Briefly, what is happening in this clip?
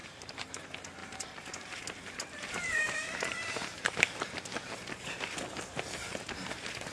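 Footsteps of many runners in running shoes on a paved path, a continuous patter of footfalls as a stream of runners passes, with voices in the background.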